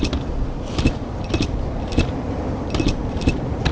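Light metallic jingling: about seven short clinks at uneven intervals, each with a bright ringing edge, over a steady background hiss.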